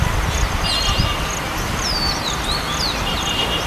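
Birds chirping in quick rising and falling calls over a steady high-pitched insect trill, with an uneven low rumble underneath.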